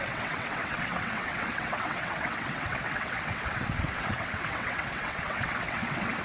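Fountain water jets arcing over and splashing steadily onto shallow wet paving stones.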